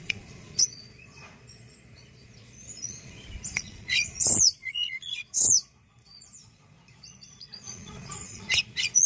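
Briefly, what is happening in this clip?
Hill blue flycatcher (tledekan) singing in short, scattered phrases of high, sharp notes and quick trills, with pauses between phrases, over a faint low rumble.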